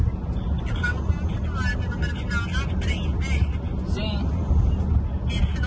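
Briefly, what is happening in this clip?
Steady low drone of a diesel truck's engine and road noise inside the cab while driving, with a voice coming and going over it.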